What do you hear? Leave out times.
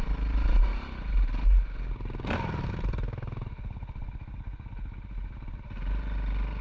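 Four-stroke dirt bike engine on a rough trail, the revs rising and falling as the throttle is worked.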